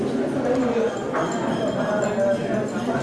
Köpenicker Allee, Berlin, Deutschland - Canteen Mensa KHSB
Lunchtime at University, Olympus LS 5